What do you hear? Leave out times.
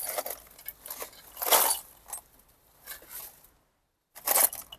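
Rummaging through a rubbish bag: the bag and its contents rustle while small hard objects clink and jangle against each other.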